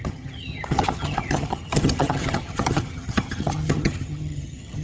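A cat scrabbling and batting inside a pop-up fabric play tunnel: a quick, irregular run of rustling taps and knocks, densest in the middle, with a few scattered taps afterwards.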